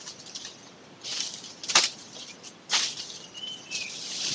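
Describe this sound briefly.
Leafy branches rustling and swishing in bursts, with many sharp snaps and clicks of branches being cut with hand pruning shears.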